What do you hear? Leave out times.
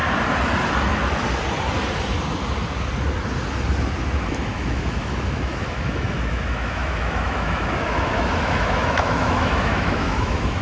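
Road traffic on a city street: a steady wash of cars passing, with several swelling louder as they go by.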